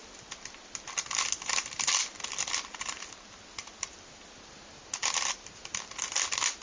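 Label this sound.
Rubik's cube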